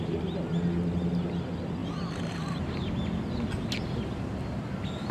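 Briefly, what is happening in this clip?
Outdoor ambience: small birds chirping now and then over a low steady background murmur, with a few faint sharp clicks.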